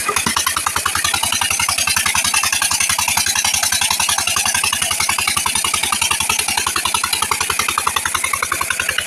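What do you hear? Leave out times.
Small stationary engine with a heavy flywheel, running a tubewell pump at a steady speed with a rapid, even thumping beat, over the rush of water pouring from the outlet pipe into a concrete tank.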